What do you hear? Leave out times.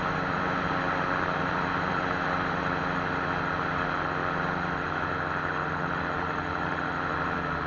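Air Command gyroplane's engine and pusher propeller heard from on board, running at a steady drone on the landing approach.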